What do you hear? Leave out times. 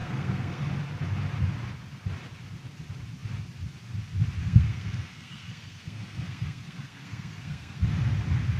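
Congregation getting to its feet.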